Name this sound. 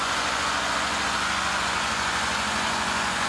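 motorcycle engine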